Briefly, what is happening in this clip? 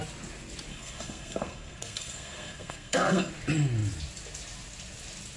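Metal hand tools, a screwdriver and a wrench, clicking and ticking against the bolts and case of a Honda Supra X 125 engine being dismantled.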